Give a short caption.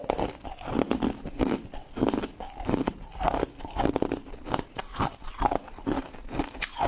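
Ice being bitten and crunched between the teeth, a rapid, continuous run of sharp cracks as the pieces are chewed.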